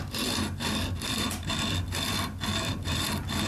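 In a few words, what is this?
knife sharpener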